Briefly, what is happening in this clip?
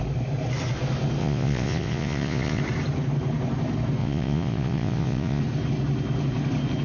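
Exhausts of mid-1960s Chevrolet Impalas idling steadily at an even pitch, with no revving.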